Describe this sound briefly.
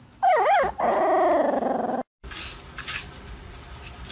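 Young puppy whimpering and yelping in its sleep.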